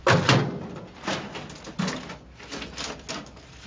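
Metal drawers of a steel desktop drawer unit being yanked open and shoved shut. A loud metal clatter comes about half a second in, followed by several lighter knocks and slides about a second apart.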